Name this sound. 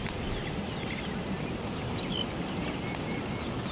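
insect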